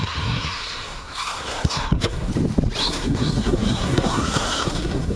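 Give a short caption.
Brushless electric motor of a Traxxas Stampede 4x4 RC truck (Turnigy 3190 kV motor on a 3S LiPo) whining as it drives through snow.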